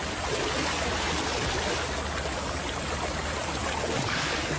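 River water splashing and churning as Nile crocodiles thrash and tear at a wildebeest carcass, with a sharper splash about four seconds in.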